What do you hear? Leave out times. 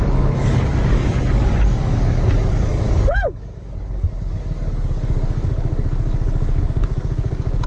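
Water-cooled four-valve scooter engine with a stock exhaust pipe, running at road speed under heavy wind noise.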